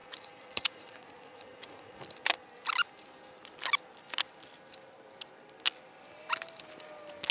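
Small plastic wiring parts, butt connectors and fuse-holder leads, being handled and fitted by gloved hands: about a dozen irregular sharp clicks and taps, some with a brief crinkle, over near silence.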